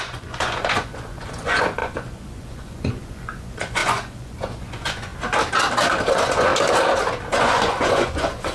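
Clear plastic packaging insert of a Funko Pop box crinkling and clicking as it is handled and the vinyl figure is taken out. The handling is sparse at first and gets busier over the last few seconds.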